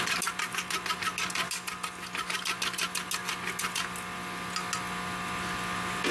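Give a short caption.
Chopsticks beating a raw egg in a stainless steel cup.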